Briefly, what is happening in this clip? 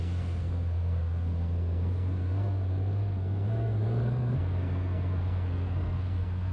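Dune buggy engine running steadily under way, a constant low drone.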